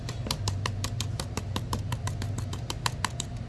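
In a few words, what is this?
spatula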